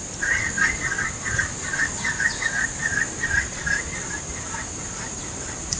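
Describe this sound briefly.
Insects buzzing and chirping steadily in high-pitched pulses.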